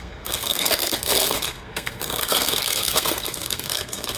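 Plastic blind-bag wrapper crinkling and crackling in the hands as it is torn open and handled, in an irregular run of small crackles.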